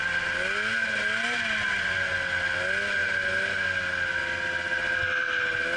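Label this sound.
snowmobile engine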